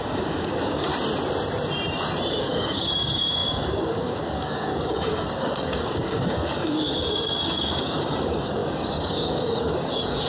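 Flock of desi high-flyer pigeons flapping their wings in flight, with a few sharp wing claps about one, six and eight seconds in, and low cooing.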